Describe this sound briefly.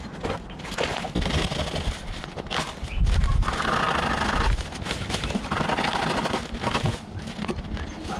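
Mountain bike being ridden along a woodland trail: tyre and riding noise comes and goes in short spells of hiss, with several sharp knocks and rattles from the bike over the rough ground.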